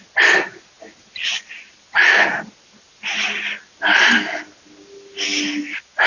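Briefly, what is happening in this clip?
A woman breathing hard through a set of dumbbell squats.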